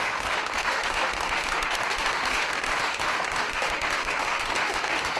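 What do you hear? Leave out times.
Theatre audience applauding steadily with dense clapping.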